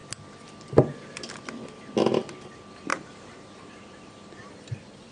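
Small fly-tying scissors snipping off the waste end of the tying thread at the hook: a few sharp clicks and snips, the loudest about half a second in, with light handling knocks after.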